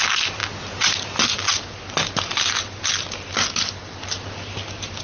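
A toy mouse on a cat-wand string being flicked and landing on foam floor mats: a run of short, crinkly rustles and sharp taps, the sharpest a little past one and a half seconds in, which stop about four seconds in.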